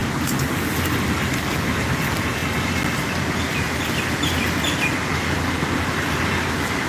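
Storm wind buffeting the phone's microphone: a steady low rumble.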